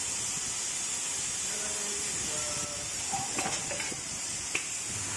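Semi-automatic plug crimping machine with a vibration plate feeder running: a steady mechanical hiss with a few sharp clacks around the middle and again about four and a half seconds in. A low, even hum starts near the end.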